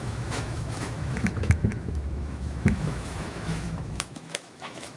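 Scattered faint clicks and rustles as a matted dog is held and handled on a grooming table, over a low steady room hum.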